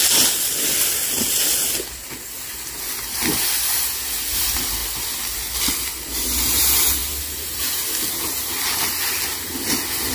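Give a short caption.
Dry rice plants rustling and crackling as stalks and leaves are handled, in irregular bursts.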